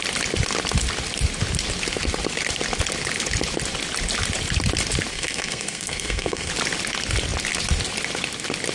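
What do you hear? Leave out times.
Steady rainfall: a continuous hiss with many separate raindrops landing close by as sharp, irregular ticks.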